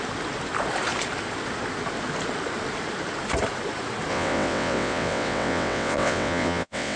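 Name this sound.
knocks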